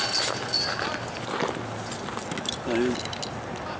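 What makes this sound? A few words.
disc golf basket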